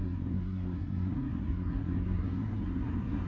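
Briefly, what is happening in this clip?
Kawasaki Ninja ZX-10R inline-four engine running at a steady pitch while the bike is ridden, heard from on the motorcycle.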